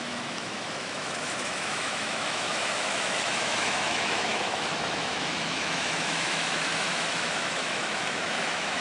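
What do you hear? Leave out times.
Diesel engines of a fire engine and a rescue ambulance pulling out and driving away, with tyres hissing on a wet road.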